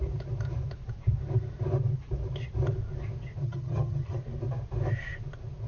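Fine-tipped pen scratching on paper in many short strokes, close to the microphone.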